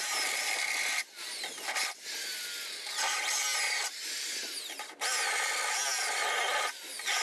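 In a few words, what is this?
power tool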